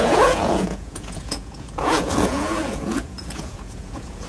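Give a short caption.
Zipper of a padded soft telescope carry case being pulled open around the lid in three pulls.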